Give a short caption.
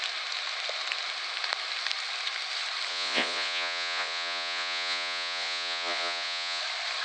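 Steady rain falling on grass and garden plants, a continuous even hiss with scattered sharp ticks of single drops.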